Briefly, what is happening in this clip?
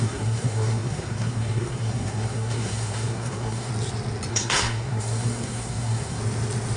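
Food sizzling and frying on a teppanyaki hotplate, with scattered sharp metallic clicks and taps and a steady low hum underneath.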